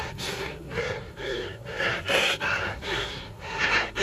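A man panting and gasping hard close to the microphone, quick rasping breaths about two or three a second, with a few short strained groans mixed in.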